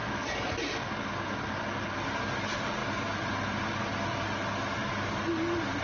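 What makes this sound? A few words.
frying pan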